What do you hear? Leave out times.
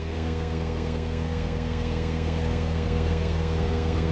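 Single-engine propeller light aircraft in cruise flight, heard from inside the cockpit: a steady drone of engine and propeller with a strong low hum.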